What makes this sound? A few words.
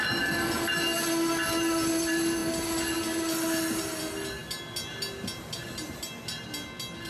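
train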